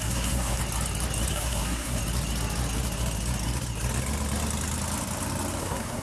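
Classic GMC pickup truck's engine running with a deep, steady rumble as the truck pulls away; its pitch shifts about four seconds in, and the sound fades near the end.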